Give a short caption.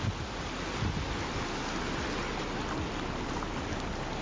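Ocean surf washing steadily in over the shallows, with wind buffeting the microphone.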